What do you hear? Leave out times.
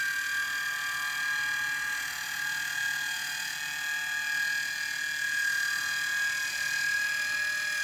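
Small DC gear motor of a vending-machine belt conveyor running.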